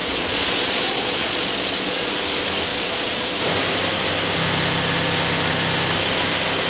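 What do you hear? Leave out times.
Textile mill machinery running: a dense, steady hiss with faint steady hums underneath.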